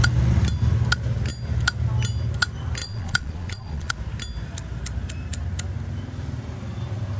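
Zippo lighter lid flicked open and snapped shut over and over: sharp metallic clicks with a brief ring, about two or three a second, stopping about five and a half seconds in. A steady low hum runs underneath.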